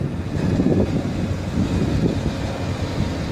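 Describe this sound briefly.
Wind rumbling and buffeting on the microphone over a steady noise of street traffic.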